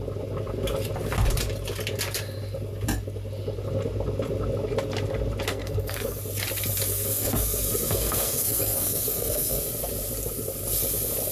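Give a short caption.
Butter melting in a hot saucepan, bubbling and sizzling.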